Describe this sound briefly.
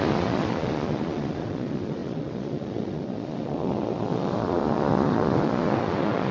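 Sea surf breaking and washing up a sandy beach.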